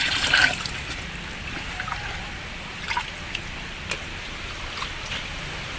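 Water poured from a jug into a metal pot of raw chicken pieces, the pouring ending about half a second in, then hands washing the chicken in the water with small scattered splashes.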